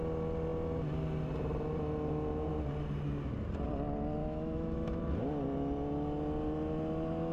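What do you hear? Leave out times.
Motorcycle engine running on the move, its pitch rising and falling with speed.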